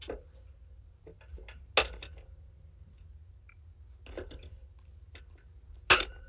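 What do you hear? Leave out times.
Irregular metallic clanks and clunks from the pen fence that the camera is mounted on, jostled by kittens crowding the camera.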